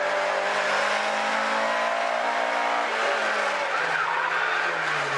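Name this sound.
rally car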